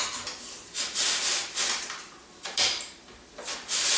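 Zucchini in a plastic hand guard pushed back and forth across a mandoline slicer's julienne blade, shredding it lengthwise. There are about five scraping strokes, just under a second apart, with a sharp click near the end of the third second.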